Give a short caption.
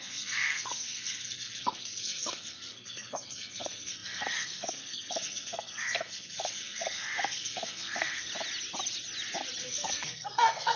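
Chickens clucking.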